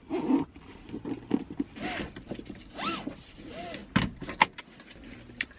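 Handling noises from rummaging in a handbag inside a car: soft rustles, with two sharp clicks about four seconds in, and a few short rising-and-falling tones.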